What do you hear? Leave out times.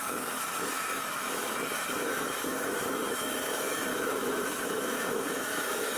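Small wet lapidary saw blade spinning and grinding steadily through a rough agate stone as it is hand-fed into the cut.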